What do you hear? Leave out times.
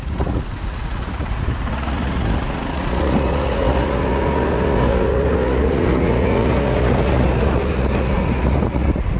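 Wind buffeting the microphone on a moving scooter.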